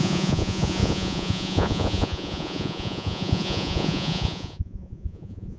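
Outboard motor of a small aluminium boat running at speed, a steady hum under heavy wind and rushing water. It stops abruptly about four and a half seconds in, leaving only faint scattered sounds.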